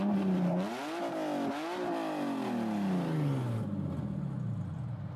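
BMW E30 M3 with a swapped-in E36 M3 inline-six, running with no exhaust fitted, loud. It is revved up in two steps, then the revs fall back to idle about four seconds in.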